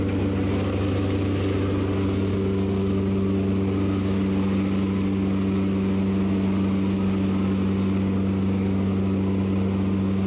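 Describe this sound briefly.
Propeller aircraft engines running with a steady drone inside the cabin of a jump plane.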